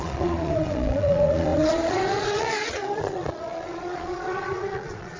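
Ferrari race car engine at high revs passing along the track: the pitch dips, then climbs hard under acceleration, breaks briefly at an upshift about two and a half seconds in, and climbs again as the sound fades away.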